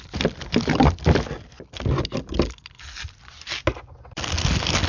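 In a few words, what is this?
plastic packaging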